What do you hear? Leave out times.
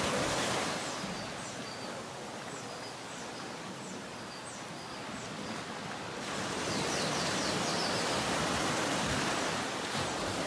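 Ocean surf.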